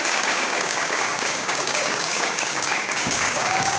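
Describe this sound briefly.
An audience applauding steadily after a talk.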